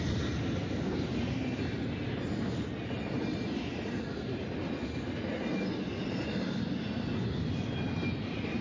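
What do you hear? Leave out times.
BNSF double-stack intermodal freight train passing at speed.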